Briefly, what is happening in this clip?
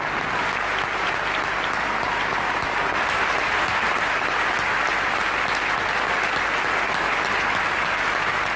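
A large audience applauding steadily.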